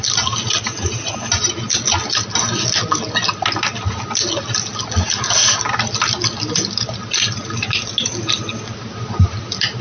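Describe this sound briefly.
Close-up eating sounds of rice and brinjal curry eaten by hand: many short wet mouth clicks and smacks while chewing.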